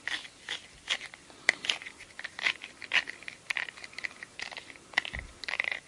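Shed cat fur being picked by hand off the bristles of a pink rubber grooming brush, close to the microphone: an irregular run of soft crackling clicks and rustles.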